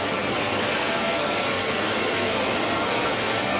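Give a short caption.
Steady machine hum of a powered Mitsui Seiki HS5A horizontal machining centre, its running pumps and motors giving a constant noise with faint steady tones.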